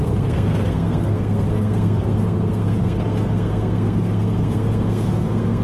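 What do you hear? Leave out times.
LAZ-695N bus's petrol V8 engine running under way, heard inside the cabin with road and body rattle noise.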